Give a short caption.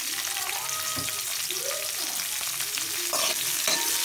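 Chopped onion and green chillies sizzling as they fry in hot oil in a metal wok, stirred with a spoon. A steady hiss.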